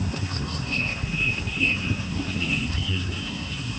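Outdoor ambience with a steady low rumble and faint bird chirping: a few quick high chirps near the start, then a warbling call that runs on for about two seconds.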